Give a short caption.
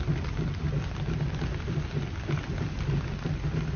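Steady rain falling on wet gravel, with a few sharper single drop hits, over a steady low rumble.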